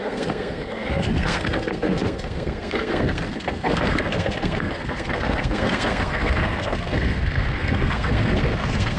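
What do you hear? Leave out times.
Mountain bike riding fast downhill over rock and dirt: wind rushing over the microphone, tyres rumbling on the trail, and frequent sharp knocks and rattles from the bike.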